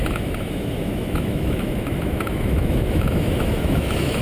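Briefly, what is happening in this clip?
Inline skate wheels rolling fast on asphalt under a downhill skater, with wind rushing over the microphone.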